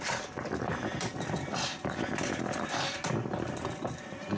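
A small dog being rubbed in a basket full of clothes: irregular rustling and scratching of fabric as the hand and the dog move.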